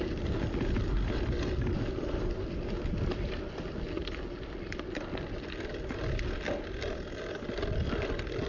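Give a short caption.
A bicycle rolling over a rough dirt trail, with steady tyre and rolling noise and frequent rattles and clicks from the bike.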